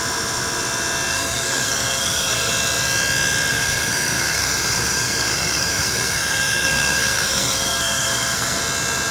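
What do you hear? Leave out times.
Small electric pump running steadily, circulating water and air through a tank that holds an ultrasonic transducer.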